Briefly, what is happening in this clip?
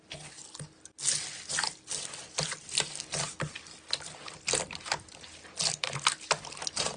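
Hands squeezing and pressing bead-filled clear slime: a dense run of small crisp crackles and pops.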